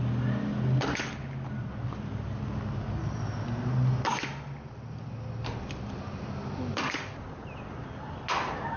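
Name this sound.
staple gun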